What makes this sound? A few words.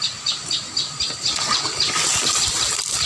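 rustling leaves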